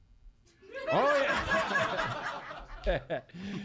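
A live audience laughing, starting about a second in and lasting about two seconds, followed by a man's brief "ouais".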